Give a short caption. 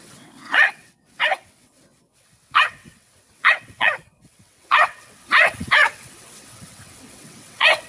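Dog barking: about a dozen short, sharp barks, coming in bunches of two or three with pauses between.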